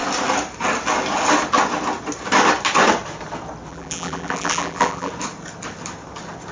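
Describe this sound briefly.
Month-old puppies knocking and pushing small bowls and plastic cups about on a concrete floor.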